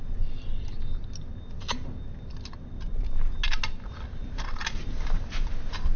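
A few light clicks and taps from a hip flask and phone being handled, the busiest cluster a little over halfway through, over a steady low hum.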